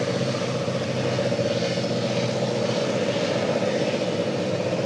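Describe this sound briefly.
Hovercraft engines and lift-thrust fans running on the river.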